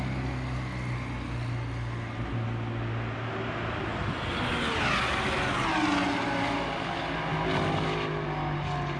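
Race car engine running at low revs as it drives along the pit lane. About halfway through, a car engine sweeps down in pitch as it goes by at speed, with more engine sound from cars on the circuit near the end.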